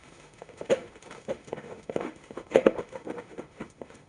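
A wooden spoon and a hand mixing a crumbly flour-and-water dough in a plastic bowl, with irregular scraping and knocking against the bowl.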